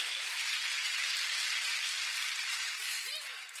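Studio audience applauding a correct answer, fading away near the end.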